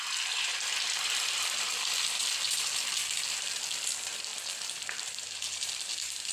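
Beaten egg with onion and green chilli frying in hot oil in a pan: a loud, steady sizzle with fine crackling, starting abruptly as the egg hits the oil and easing a little toward the end.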